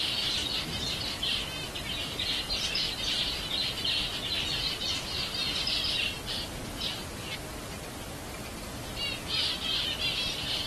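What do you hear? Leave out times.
Zebra finches calling faintly, several at once: quick high chirps in dense bursts, broken by short lulls.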